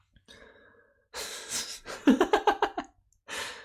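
A man breathes out heavily, then gives a short chuckle of several quick pulses, then breathes out again.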